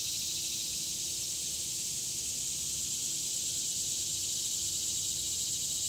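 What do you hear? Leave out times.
A chorus of annual cicadas singing in the trees.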